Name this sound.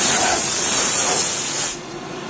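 air gun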